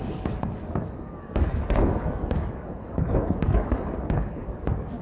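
Fireworks display shells bursting overhead: a dense, irregular series of sharp bangs, about two or three a second, with crackling between them.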